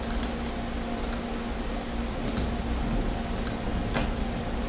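Computer mouse button clicking: about five clicks roughly a second apart, each a quick press-and-release pair, over a faint steady hum.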